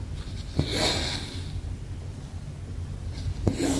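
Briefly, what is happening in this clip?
Cross-stitch thread being pulled through 14-count Aida cloth.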